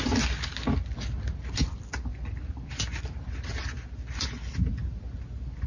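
Crumpled newspaper rustling in the hands, then three sharp clicks about a second and a half apart as a lighter is struck without the flame catching.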